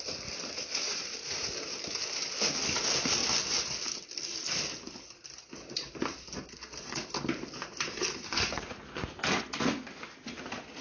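Paper gift bag and wrapping paper rustling and crinkling irregularly as a wrapped gift is pulled out of the bag, quieter for a moment in the middle, with a few sharper crackles near the end.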